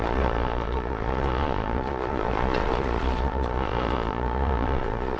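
Wind buffeting the microphone in an uneven low rumble over the steady hum of a boat's engine.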